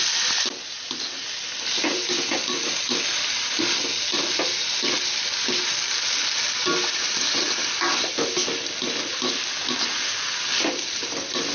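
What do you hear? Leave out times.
Papaya leaves stir-frying in an aluminium wok: a steady sizzle, with a spatula scraping and clacking against the pan as the greens are turned.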